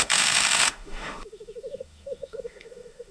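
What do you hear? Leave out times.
Male black grouse bubbling at the lek: a continuous low, rapidly pulsing warble.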